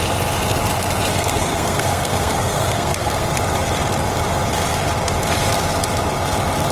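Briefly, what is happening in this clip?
Single-burner gas camp stove running steadily under a frying pan of sausage and fries: an even hiss with a steady hum under it.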